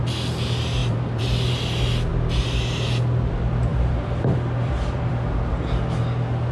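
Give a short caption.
Aerosol can of 3M spray adhesive hissing in five short bursts.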